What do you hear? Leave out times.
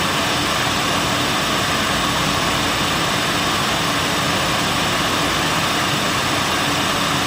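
Steady, even hiss with a faint hum, nothing else: the recording's background noise, a low room tone.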